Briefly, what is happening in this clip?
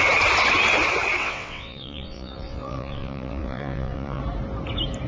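Forest ambience.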